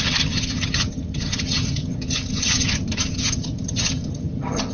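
Glad Press'n Seal plastic wrap crinkling and rustling in many short, irregular crackles as it is handled and pulled away from paper cut-out letters.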